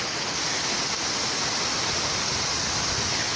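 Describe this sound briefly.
Small waterfall pouring over a rock ledge and splashing onto the rocks and pool below: a steady rush of falling water.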